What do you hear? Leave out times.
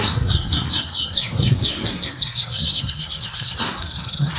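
Caged canaries singing: rapid, repeated chirping trills.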